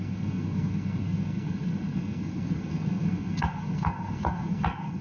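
Knife chopping on a cutting board: four sharp strokes about half a second apart in the second half, over a steady low hum.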